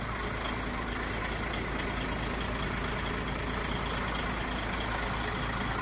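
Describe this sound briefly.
DAF XF95 truck's inline-six diesel engine idling steadily, heard up close beside the chassis. It is idling to build air pressure while the frozen air system is not yet pumping.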